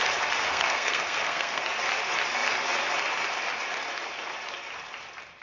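Audience applauding, the clapping dying away over the last second or two.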